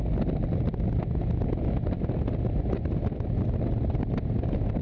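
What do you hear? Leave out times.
Indian V-twin motorcycle running at a steady cruising speed. Wind buffets the camera microphone over the engine drone.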